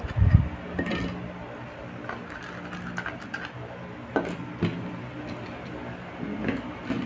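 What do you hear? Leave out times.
Thin fluted aluminium tart tins clinking and rattling as they are lifted, turned and set down while oil is brushed into them with a silicone pastry brush. Scattered light metallic clicks and a few soft thumps.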